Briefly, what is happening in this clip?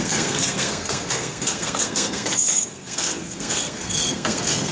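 Loaded oil tank wagons of a freight train rolling past close by: a steady rumble of wheels on rail.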